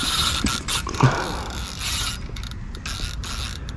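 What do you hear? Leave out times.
Fishing reel working as a ghost carp is played on the line.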